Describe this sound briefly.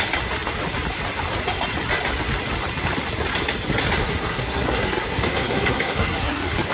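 Train passing close by, its wheels clattering over the rail joints in an irregular run of clicks over a rumble.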